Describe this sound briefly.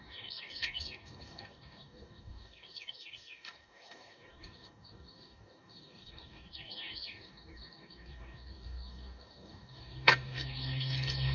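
Birds chirping.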